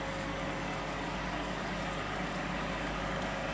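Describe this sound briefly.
Hempel PD 90 automatic round-stick sanding machine running, a steady mechanical hum and whir from its spindle drive and sanding brushes.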